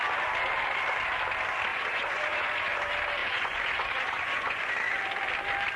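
Large concert audience applauding steadily, with short high tones from the crowd rising over the clapping now and then.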